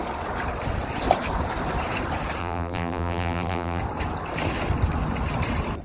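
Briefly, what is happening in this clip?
Wind buffeting the microphone over choppy open water.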